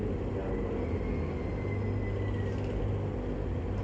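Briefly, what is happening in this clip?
Steady low mechanical hum over an even background of room noise.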